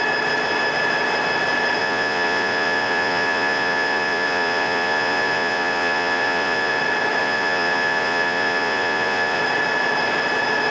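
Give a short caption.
Diesel locomotive idling: a steady engine drone with several high, unchanging whining tones.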